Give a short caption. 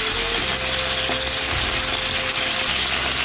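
Light (reduced-fat) butter sizzling and foaming in a nonstick frying pan.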